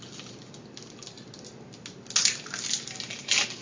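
Foil wrapper of a 2008 Upper Deck Rookie Threads football card pack crinkling in the hands, in three short sharp bursts in the second half.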